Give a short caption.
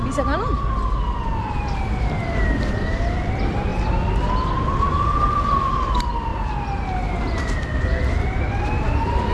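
Emergency-vehicle siren wailing.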